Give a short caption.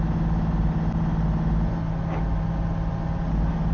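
Steady drone of a loaded semi truck's diesel engine and road noise, heard from inside the cab while cruising downhill on the highway.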